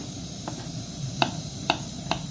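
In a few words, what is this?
knife chopping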